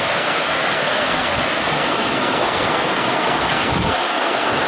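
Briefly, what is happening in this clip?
Small waterfall rushing steadily down a sloping rock slab into a pool.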